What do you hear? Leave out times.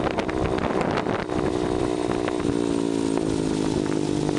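Small 50cc single-cylinder minibike engine running under way, heard from the bike being ridden, its pitch rising and falling several times as it speeds up and eases off. Wind noise runs underneath.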